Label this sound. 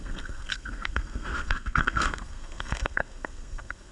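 water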